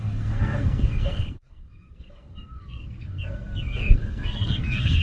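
Small birds chirping over and over, above a low rumble. The sound drops out suddenly for about a second after a second and a half, then the chirping comes back busier.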